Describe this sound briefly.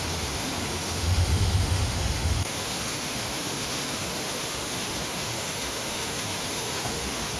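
Torrential typhoon rain pouring down as a steady hiss, mixed with muddy floodwater rushing over stone steps.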